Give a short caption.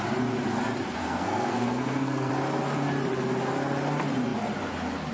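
Off-road vehicle engine running and revving.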